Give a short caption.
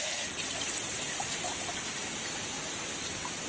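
Wood fire burning in a small folding firebox stove under a cooking pot, with a few faint crackling pops over a steady hiss.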